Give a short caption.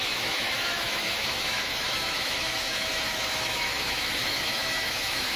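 Band sawmill cutting lengthwise through a teak log: the band blade runs steadily through the wood with an even, hissing saw noise and a faint whine whose pitch shifts slightly now and then.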